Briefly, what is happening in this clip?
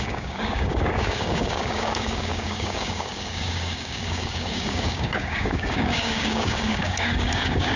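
Mountain bike on the move, recorded from a handlebar-mounted phone: a steady rush of tyre and wind noise with a low hum, broken by several sharp knocks and rattles.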